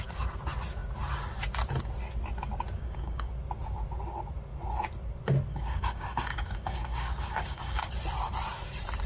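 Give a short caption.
Paper and craft pieces being handled on a tabletop.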